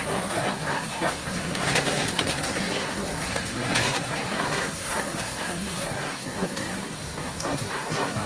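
Safari ride truck running along a rough track, its engine droning and its body rattling and knocking over the bumps. A faint high whine comes in about halfway through.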